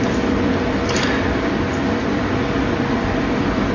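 Steady low background hum with a few faint clicks as a steel pick blank is slid into its wooden handle for a test fit.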